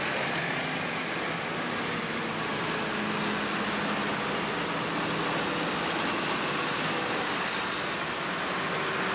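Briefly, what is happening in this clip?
Diesel engines of large modern farm tractors, among them a Fendt and a Valtra, running as the tractors drive past one after another, their engine pitch rising and falling as they pull away.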